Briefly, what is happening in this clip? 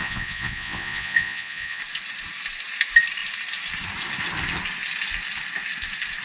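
Fish fillets frying in butter in a cast-iron skillet, a steady sizzle, with a few sharp clinks of a slotted metal spatula as a cooked fillet is lifted out.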